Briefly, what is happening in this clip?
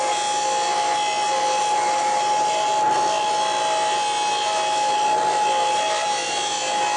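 Porter-Cable bench disc sander running with a steady whine while the edge of a steel sheet-metal blank is ground against its abrasive disc.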